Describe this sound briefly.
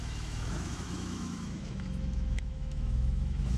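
BMW E30's swapped-in M30B35 3.5-litre inline-six idling steadily.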